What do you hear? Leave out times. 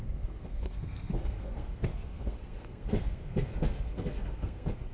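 Passenger train running along the track, heard from aboard.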